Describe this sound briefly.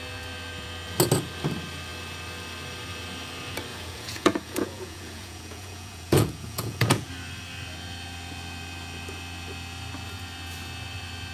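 Heat gun blowing hot air onto a bonded stud to soften its adhesive: a steady hum.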